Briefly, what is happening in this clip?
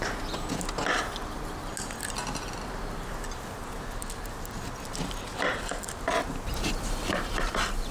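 A kitchen knife slicing lemons on a wooden cutting board: scattered sharp knocks of the blade meeting the board.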